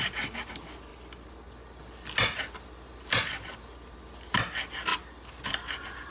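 Kitchen knife slicing chili peppers on a wooden cutting board. A soft rustle comes first, then three sharp knocks about a second apart and a few lighter taps.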